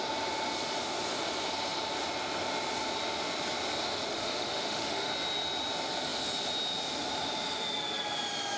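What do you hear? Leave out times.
Vickers VC-10's four rear-mounted Rolls-Royce Conway turbofan engines running at taxi power, a steady whine over a rushing roar.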